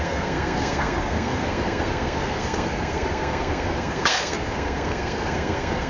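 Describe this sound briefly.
Continuous carbonization furnace machinery running with a steady, even mechanical noise.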